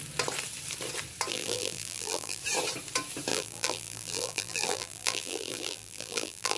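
A steel ladle scrapes and clanks against a large metal kadhai as rice with moong and vegetables is stirred and tossed in hot oil, with sharp strikes coming from about half a second in. A steady sizzle of frying runs under the strikes.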